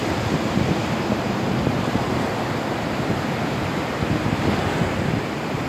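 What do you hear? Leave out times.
Small sea waves breaking and washing up onto a sandy beach: a steady rush of surf that swells and eases, with wind buffeting the microphone.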